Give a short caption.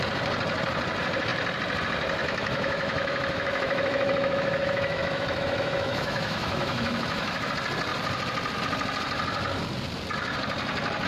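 Steady machinery noise with water spilling, as a dam's steel spillway flap gate is worked by its hydraulic hoists.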